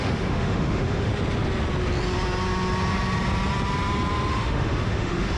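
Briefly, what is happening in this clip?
IAME KA100 100cc two-stroke kart engine on track, heard from a camera mounted on the chassis. The revs climb steadily on the straights.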